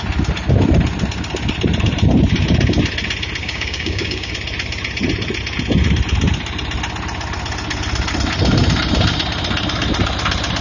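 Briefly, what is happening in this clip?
Captain 250 DI mini tractor's 23 hp Simpson diesel engine running steadily with a diesel knock while driving a centrifugal pump.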